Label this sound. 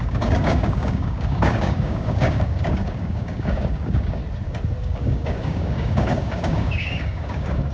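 dump truck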